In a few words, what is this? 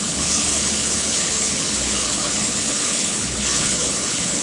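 cat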